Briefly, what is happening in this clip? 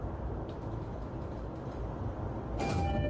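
Low steady rumble of an E233-3000 series electric train car.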